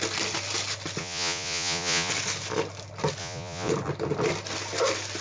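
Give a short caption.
A sealed trading-card hobby box being opened by hand.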